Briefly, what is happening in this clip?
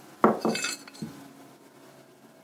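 A small glass bottle being handled makes a few sharp clinks and knocks.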